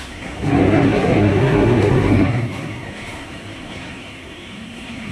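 Concrete-block plant pallet-handling machinery running: a loud rough rolling rumble, like a loaded transfer car or pallets moving on rails, lasts about two seconds. It then settles to a steady machine hum, with a sharp clack near the end.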